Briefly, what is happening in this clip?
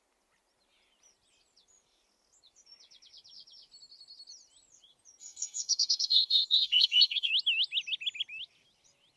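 A small songbird singing: faint chirps.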